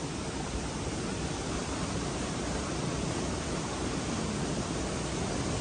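Mountain river rushing down a rocky cascade: a steady, even rush of water.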